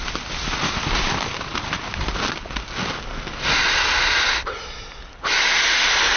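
Nylon rainfly of a Nemo Hornet tent rustling and crinkling as it is pulled over the tent. Then two long breaths are blown hard into an inflatable sleeping pad, about three and a half seconds in and near the end, with a short pause between them.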